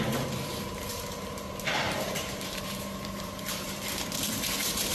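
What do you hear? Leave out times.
Crinkling and rustling handling noises, with three sharp knocks, over a steady electrical hum.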